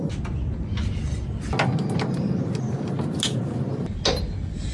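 A few scattered light metallic clicks and clunks as a rear coilover shock is fitted onto its mounts, over a low steady background noise.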